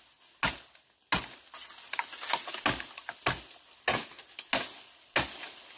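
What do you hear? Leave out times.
Machete chopping at bamboo stems and brush.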